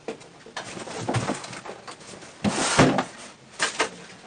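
Plastic clicks, knocks and rattles from a wall-mounted split air conditioner's indoor unit as its drain pan is worked loose by hand, the loudest knock about three seconds in. The clicking of the pan's catches is harmless.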